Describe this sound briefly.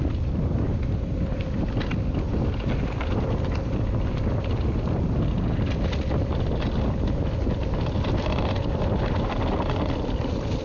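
Wind buffeting the microphone: a steady, loud rumble that runs without a break.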